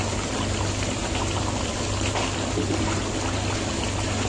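Thick chicken curry gravy simmering in a karahi, a soft steady bubbling with faint scattered crackles.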